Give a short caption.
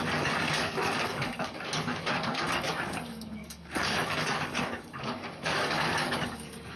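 Hydraulic excavator running steadily under load as its toothed steel bucket digs and scrapes through broken rock, with constant grinding and cracking of stones.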